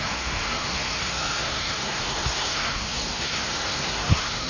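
Gravity-feed air spray gun spraying primer: a steady hiss of compressed air and atomised paint. A single short low knock about three and a half seconds in.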